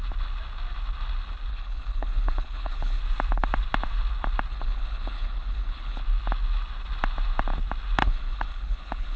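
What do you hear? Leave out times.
Suzuki Jimny driving over a rough dirt road, heard from a camera mounted outside on its body: a steady low rumble with many sharp knocks and clicks as it goes over bumps and ruts.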